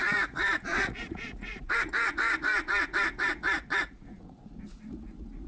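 Duck quacking in two rapid runs: the first fades off over about a second and a half, the second is about ten evenly spaced quacks that stop about four seconds in.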